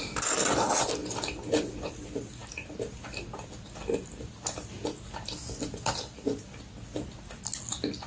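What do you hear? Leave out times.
Close-miked eating sounds: crunchy bites into raw cucumber and chewing, with small wet mouth clicks in between.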